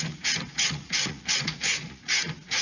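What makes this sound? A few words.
ratchet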